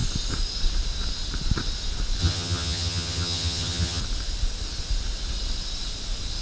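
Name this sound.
outdoor ambience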